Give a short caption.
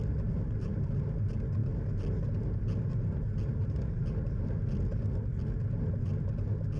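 Wind buffeting the microphone of a bicycle-mounted action camera at road-riding speed, mixed with tyre and road noise: a loud, steady low rush, with faint, evenly spaced ticks above it.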